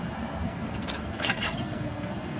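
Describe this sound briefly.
Excavator's diesel engine working under load as it digs and loads dirt, its low drone swelling and easing in long cycles.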